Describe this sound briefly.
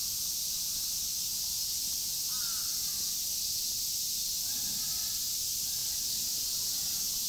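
Steady hiss of falling rain, with a few faint, short calls scattered in the background.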